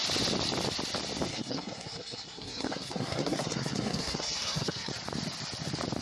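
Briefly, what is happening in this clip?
Water splashing and churning as a school of piranhas thrash at the surface in a feeding frenzy on meat, a dense run of small splashes, with wind rumbling on the microphone.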